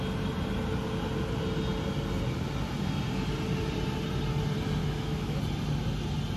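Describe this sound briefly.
A passenger train of LHB coaches, hauled by a WAP-7 electric locomotive, pulling out and rolling past: a loud, steady rumble of wheels on rail with a faint steady hum.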